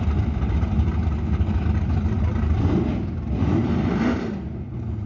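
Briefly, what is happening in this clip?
Red Chevrolet Nova drag car's engine idling loudly with a deep, steady rumble as the car creeps forward.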